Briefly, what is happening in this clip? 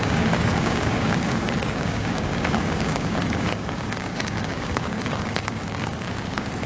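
Steady hiss of rain falling.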